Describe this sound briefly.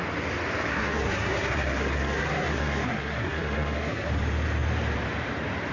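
Steady low rumble and hiss of outdoor background noise.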